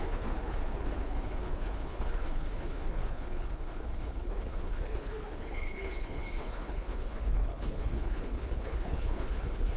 Düsseldorf, main station, sub way stop - düsseldorf, hbf, u-bahn haltestelle
At the subway stop of the main station.
soundmap nrw: social ambiences/ listen to the people - in & outdoor nearfield recordings
24 January 2009